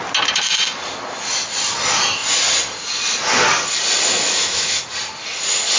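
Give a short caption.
Metal brake parts being worked apart.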